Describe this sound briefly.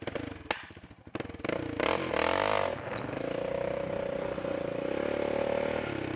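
Yamaha Raptor 700R ATV's single-cylinder four-stroke engine running under throttle while riding, its revs rising and falling.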